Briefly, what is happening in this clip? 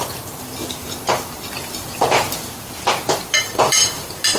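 A fork clicking and scraping against a plate while eating: irregular clicks.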